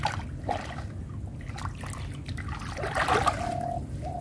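Shallow muddy water splashing and trickling as a man digs with his hands and wades through a flooded field, with a few short splashes in the first couple of seconds. Near the end, a steady high tone sounds twice.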